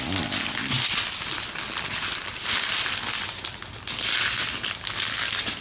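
Plastic packaging of a diamond painting kit crinkling and rustling in uneven bursts as it is handled.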